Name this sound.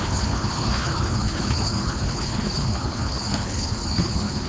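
cricket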